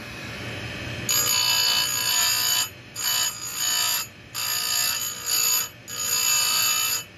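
Bench chain grinder's motor running with a steady hum, then its abrasive wheel grinding a saw-chain cutter tooth with a loud, shrill grinding noise. The grinding comes in about five passes with short breaks as the wheel is lowered and lifted, taking down a damaged tooth a little at a time.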